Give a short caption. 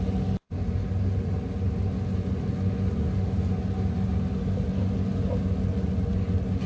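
A steady mechanical hum of a kitchen appliance.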